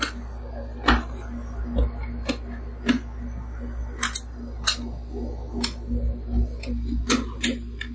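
Metal spatula edges tapping and scraping against a chilled stainless-steel ice-cream-roll pan as they score lines into a frozen sheet of blueberry whipped-cream ice cream. The sharp clicks come irregularly, about one a second. A faint steady hum underneath cuts out near the end.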